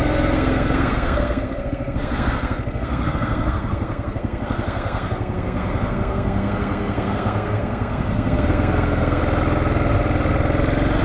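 Kawasaki KLR650's single-cylinder four-stroke engine running as the motorcycle rides along at low town speed. The engine note drops back about a second in, then rises again as the bike picks up speed.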